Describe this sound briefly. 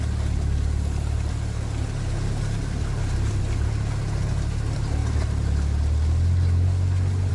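Sherp all-terrain vehicle's diesel engine running steadily as it drives, a loud low drone.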